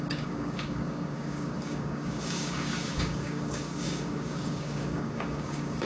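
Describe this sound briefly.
Handling of old mobile phones and a charging cable on a tabletop: small plastic clicks.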